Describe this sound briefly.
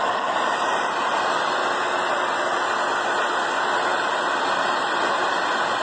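Steady, even rushing noise of machinery running, with no pitch or rhythm to it.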